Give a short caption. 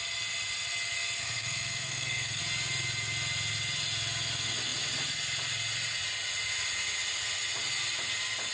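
Handheld angle grinder cutting a ceramic floor tile: a steady high whine with hiss.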